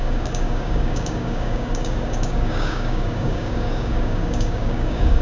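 A computer mouse clicking about eight times at irregular intervals, several clicks coming in quick pairs, while the feed is refreshed and checked for new questions. A low steady hum runs underneath, and there is a soft low bump shortly before the end.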